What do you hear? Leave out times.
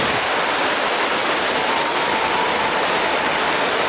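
Torrential thunderstorm rain falling steadily on streets and buildings, a dense even hiss.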